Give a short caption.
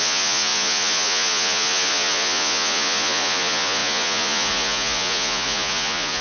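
Soyuz rocket lifting off, its four strap-on boosters and core stage firing together at full thrust.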